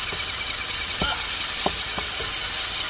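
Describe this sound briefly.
Royal Enfield Interceptor 650's parallel-twin engine running at low speed in street traffic, with several short sharp knocks.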